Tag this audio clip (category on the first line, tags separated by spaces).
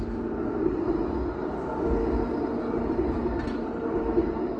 Sound effects > Vehicles
transportation vehicle